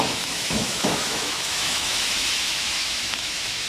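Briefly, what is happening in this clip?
Steady hiss of rain falling.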